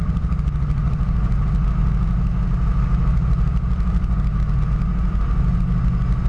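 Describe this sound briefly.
Small engine of a railroad speeder idling steadily.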